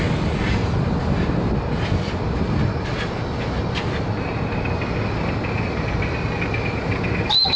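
A 3.5 inch gauge Rob Roy live steam model of a Caledonian tank engine, running along its track with a rider aboard. A steady rumble with a few scattered clicks, and a short high whistle note near the end.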